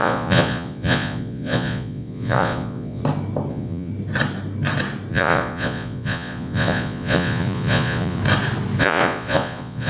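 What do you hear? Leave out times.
Kitchen knife thinly slicing shallots on a wooden cutting board.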